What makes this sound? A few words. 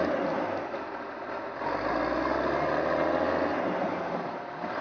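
skidder engine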